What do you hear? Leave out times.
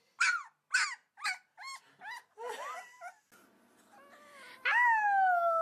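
A young puppy howling.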